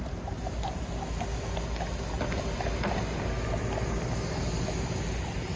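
Steady low rumble of road traffic, with faint scattered ticks and two sharper clicks near the middle.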